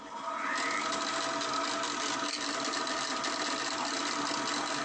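Komunar 2M112 bench drill press, fitted with an end mill, being switched on: its motor and belt-driven spindle spin up with a short rising whine over about the first second, then run steadily at around 1000 rpm with a constant hum.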